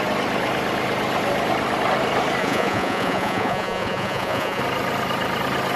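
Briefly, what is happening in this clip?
Tractor engine running steadily at idle.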